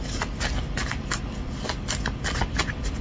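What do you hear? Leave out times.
A stack of paper cards shuffled by hand.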